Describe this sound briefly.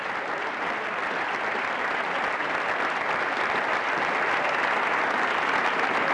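Applause from many hands, fading in and growing steadily louder.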